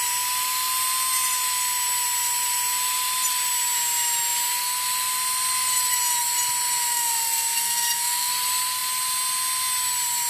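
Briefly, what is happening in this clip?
Royce handheld rotary tool running with a ridged wheel bit, grinding out the speaker recess in a motorcycle helmet's speaker housing.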